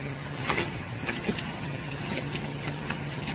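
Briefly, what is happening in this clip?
Hands working through a wet cast net full of fish.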